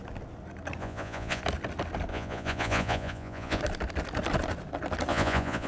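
Plastic snack packaging crinkling with a rapid, irregular crackle as a sachet of salted-egg seasoning powder is poured into a bag of crispy peyek crackers. The crackling begins about half a second in and carries on in uneven clusters.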